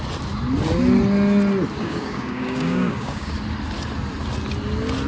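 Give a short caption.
Beef cattle mooing: four drawn-out calls.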